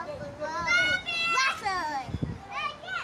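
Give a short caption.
A young child's high-pitched voice chattering in short unclear bursts.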